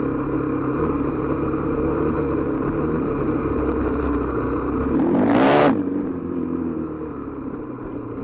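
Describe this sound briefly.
Dirt bike engine heard from on board while riding, its pitch shifting as the throttle opens and closes over the terrain.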